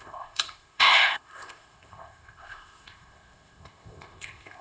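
A person sipping a drink from a tumbler, with small mouth clicks and one short, loud breathy burst about a second in.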